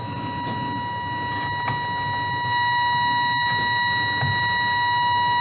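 Philips RF8 valve radio's loudspeaker giving out the steady test tone of a modulated signal-generator carrier at 1500 kHz, with a little hiss under it. The tone gets louder about two and a half seconds in as the antenna trimmer is peaked for maximum signal.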